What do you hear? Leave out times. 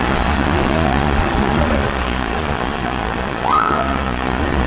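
Electric passenger trains on the rails.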